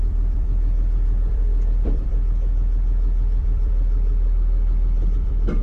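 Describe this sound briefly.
A 2007 Peterbilt 335 dump truck's diesel engine running at a steady idle.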